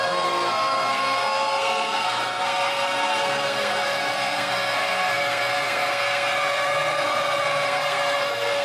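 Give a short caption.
A wood router spins with a steady whine while the stepper motors of a homebuilt drawer-slide CNC machine drive it through a v-carve in pine. Under the whine, short motor tones jump from pitch to pitch as the axes move.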